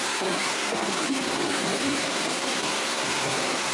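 Vegetable-peeling machine in a processing room: a steady rushing, hissing noise like running water and machinery, with a few light knocks as potatoes tumble from a plastic crate into its steel drum.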